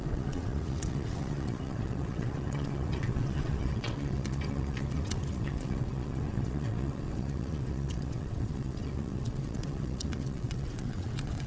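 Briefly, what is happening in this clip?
Wood fire burning in a fireplace.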